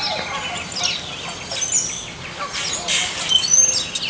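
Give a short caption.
Flock of tundra swans and Canada geese calling, many short calls and honks overlapping without a break.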